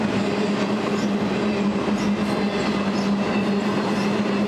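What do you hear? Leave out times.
Double-stack intermodal freight train's container-laden well cars rolling past, a steady loud run of steel wheels on the rails.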